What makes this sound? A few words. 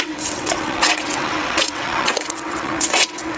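footsteps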